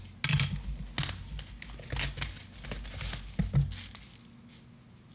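Plastic shrink wrap being torn off a cardboard trading-card box, crinkling and rustling in a series of short tears. The sound dies down about three and a half seconds in.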